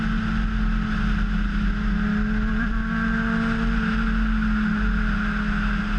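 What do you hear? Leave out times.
Honda CBR600RR inline-four engine running at a steady cruise, its note rising and falling slightly with the throttle, over a constant rush of wind.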